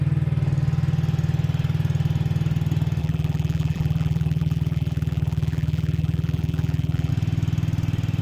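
Kingtech A33HR coconut milk extractor running steadily while pressing grated coconut, its drive making a loud, even low hum.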